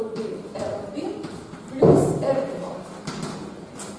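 A woman speaking quietly in a large, echoing room while chalk taps and scratches on a blackboard as she writes; a louder burst comes about two seconds in.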